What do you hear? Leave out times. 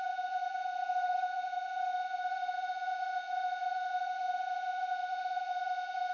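Volunteer fire brigade's alarm siren mounted on a mast. Its pitch sags slightly.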